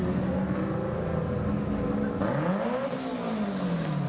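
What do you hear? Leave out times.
Street cars' engines revving hard on drag-strip launches, several runs in turn, the pitch climbing and dropping at each gear change.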